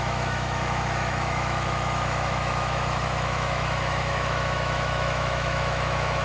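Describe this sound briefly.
Champion 9200-watt portable generator's single-cylinder engine, fed propane through a tri-fuel conversion, starting.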